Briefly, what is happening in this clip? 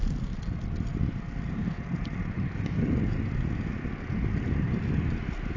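Wind rumbling on the microphone and tyre noise from a bicycle rolling on tarmac, with a few sharp rattling clicks.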